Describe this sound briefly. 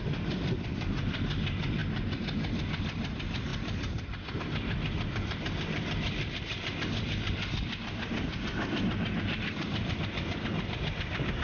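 ALCO diesel locomotive with a 16-cylinder ALCO 251 engine, chugging steadily as it pulls the train under power, heard from an open coach window. Its wheels clatter over the rails alongside.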